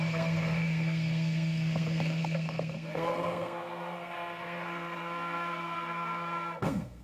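Immersion (stick) blender motor running steadily in cold-process soap batter in a glass bowl, mixing the oils and lye water together. Its pitch steps up a little about two and a half seconds in, and it cuts off suddenly about a second before the end.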